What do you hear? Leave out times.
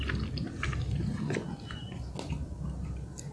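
Close-miked wet chewing of cheesy, creamy instant noodles and fried egg, with scattered small clicks of chopsticks against a glass dish.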